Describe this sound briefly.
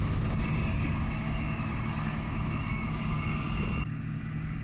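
A steady mechanical hum at a constant pitch, with a low drone and fainter higher tones.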